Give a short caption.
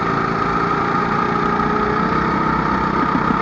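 Kart engine running throughout a race.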